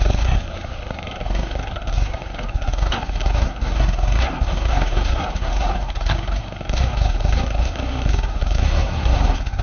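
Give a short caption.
Tractor's diesel engine working hard under load, its pitch and loudness rising and falling as the driver revs to drag a loaded trolley out of soft soil.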